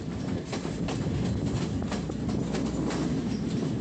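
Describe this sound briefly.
Sri Lanka Railways Class S14 diesel multiple unit running at speed, heard from inside at an open window: a steady loud rumble of wheels on rails with a constant clatter over the rail joints.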